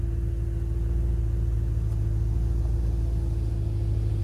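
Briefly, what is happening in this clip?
Ram Power Wagon's 6.4-litre HEMI V8, breathing through a Magnaflow muffler, running low and steady as the truck crawls over rocks, growing slowly louder as it comes closer.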